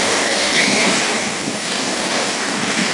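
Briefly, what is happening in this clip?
Small waves lapping and washing in shallow sea water, swelling into louder surges now and then, with some wind noise on the microphone.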